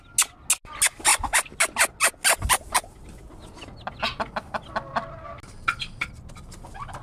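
Chickens clucking: a quick run of short clucks about half a second in, then fewer and softer clucks.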